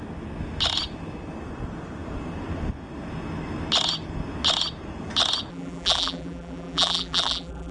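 South Western Railway Class 450 electric multiple unit running out along the platform with a steady low rumble. A run of short, sharp, high clacks starts about halfway through, several of them in close pairs.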